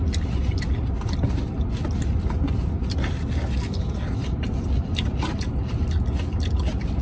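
A fork scraping and clicking against a takeout food bowl, with chewing, in short scattered sounds over a steady low rumble.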